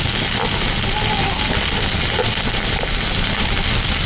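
Diced vegetables frying in oil in a wok: a steady sizzle with a few faint crackles.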